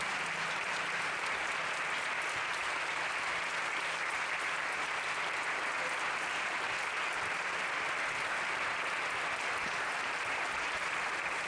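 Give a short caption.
Audience applauding, many people clapping at once in a loud, steady wash that holds without a break.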